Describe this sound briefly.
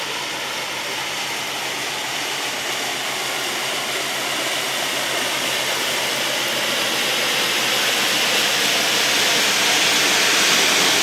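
Inland motor cargo ship passing close on a canal.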